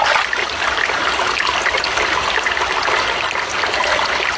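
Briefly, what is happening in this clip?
Small mountain spring trickling and splashing, a steady run of water with many small splashes.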